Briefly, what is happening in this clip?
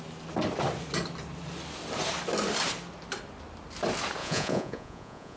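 Metal motorcycle lift stand clanking as it is pulled out from under a dirt bike and set down beside it.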